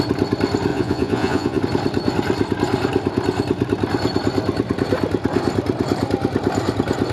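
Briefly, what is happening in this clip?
Concrete mixer's engine running steadily with a fast, even beat.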